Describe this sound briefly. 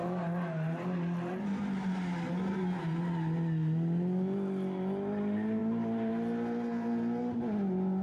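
Renault Clio rally car engine running hard at high revs, its pitch rising and falling with throttle and gear changes.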